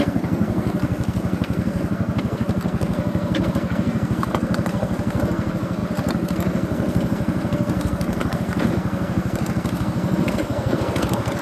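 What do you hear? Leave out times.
Small engine of a ride-on backyard-railroad train running steadily as the train rolls along the track, with scattered clicks and rattles from the cars.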